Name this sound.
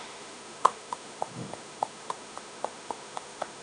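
clicks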